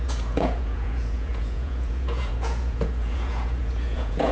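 Hands handling a cardboard trading-card box on a metal tin: the box lid lifted off and the card stack set down, with a few sharp knocks. The loudest knock comes near the end, and a steady low hum runs underneath.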